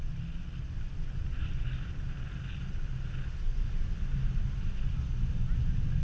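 Wind buffeting the microphone of a camera on a mountain bike coasting downhill, a steady low rumble that rises and falls, with a short click right at the start.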